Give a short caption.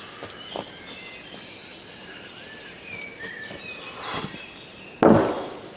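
Birds calling faintly over a low background, with a few light knocks.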